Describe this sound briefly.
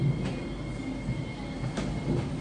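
Interior of a C151C metro train car braking into a station.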